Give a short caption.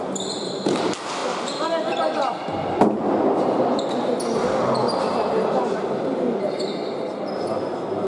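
A pelota ball being struck and bouncing off the walls and floor of an indoor court.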